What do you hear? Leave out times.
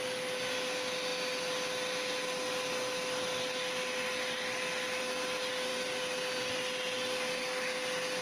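Vacuum cleaner running steadily with a motor whine over the rush of air through its hose nozzle, sucking dust off a graphics card's thermal pads and heatsink.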